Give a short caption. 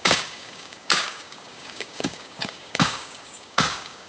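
Hatchet chopping into the dry branches of a dead conifer.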